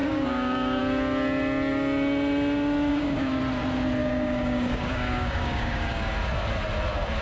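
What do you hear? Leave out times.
Yamaha RD350 two-stroke twin engine in a Cagiva Mito race bike, being ridden hard on track. The pitch climbs as it accelerates, drops at each upshift, and falls away when the rider backs off, before climbing through the gears again.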